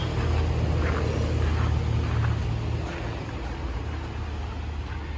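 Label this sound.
car engine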